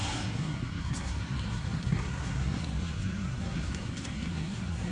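A person's footsteps walking on an asphalt street, over a steady low rumble.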